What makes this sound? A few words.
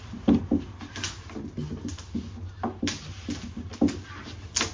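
rolling pin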